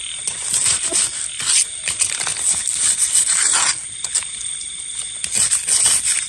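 Knife blade scraping and digging in gritty, gravelly soil, with rustling as clumps of termite mushrooms are pried and pulled out of the ground: irregular short scrapes.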